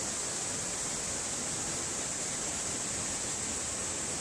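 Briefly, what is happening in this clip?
Mountain creek rushing through a narrow rock gorge and over rapids, a steady rush of whitewater.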